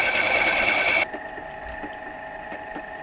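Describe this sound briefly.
Electric drill spinning an engine valve while a flat file is pressed against the valve's seating face to recut it.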